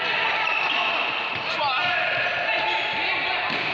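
A handball bouncing on a sports-hall floor as it is dribbled, several thuds in the second half, echoing in the hall.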